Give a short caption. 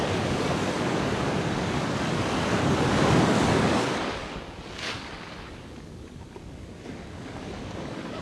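Ocean surf breaking on a beach.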